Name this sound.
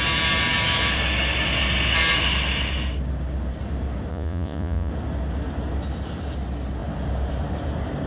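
model train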